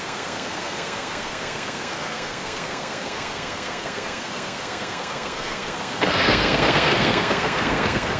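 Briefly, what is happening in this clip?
Thunderstorm.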